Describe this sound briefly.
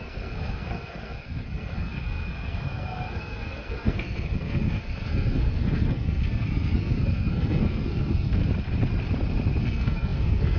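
Mountain bike rolling fast down a dirt single-track: wind buffeting the camera's microphone and the tyres rumbling over the trail.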